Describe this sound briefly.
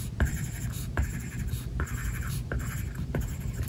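Apple Pencil tip tapping on the iPad Pro's glass screen to place small dots.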